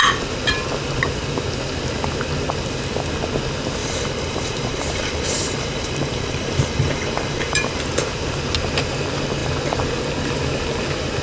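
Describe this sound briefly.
Hot-pot broth simmering in a steel pot on the table, a steady bubbling. Now and then sharp clinks of metal ladle, tongs and chopsticks against the pot and plate.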